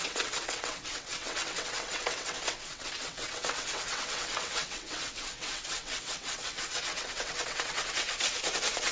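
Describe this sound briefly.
Boar-bristle shaving brush (Semogue 610) worked against tallow shaving soap to build lather: a steady, rapid scratchy swishing of bristles.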